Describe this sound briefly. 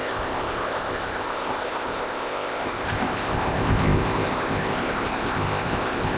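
Floodwater rushing in a torrent down a street in heavy rain, a steady loud rush of water.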